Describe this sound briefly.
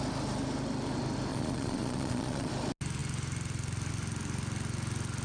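Small engine of a 1972 Snapper Comet 26 riding mower running steadily.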